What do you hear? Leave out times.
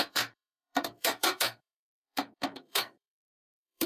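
Small magnetic balls snapping together, in quick clusters of sharp clicks separated by short pauses.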